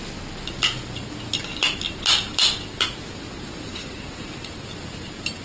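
Plastic GoPro clamp mount clicking as it is worked in the hands: five sharp clicks over about two seconds, the loudest two near the middle.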